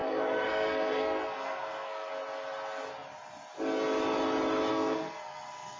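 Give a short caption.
BNSF locomotive air horn blowing the long-long-short-long grade-crossing signal.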